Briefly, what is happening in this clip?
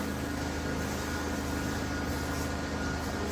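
Carpet-cleaning extraction machine running with a steady, unbroken drone: engine and vacuum hum with a constant whine over a rushing noise.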